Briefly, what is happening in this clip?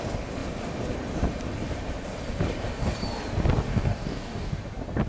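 Moving passenger train heard from a coach doorway.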